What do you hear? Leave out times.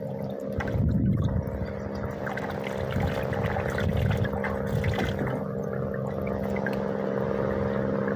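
A boat engine drones steadily at a constant pitch, with water moving against the hull.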